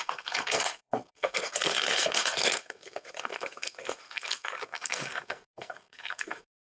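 Clear plastic packaging crinkling and rustling in uneven bursts as an action figure is unwrapped by hand, loudest around one and a half to two and a half seconds in.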